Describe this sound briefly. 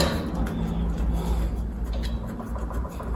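Small metallic clicks and ticks of a hand tool working a bolt loose on the head of a milling machine.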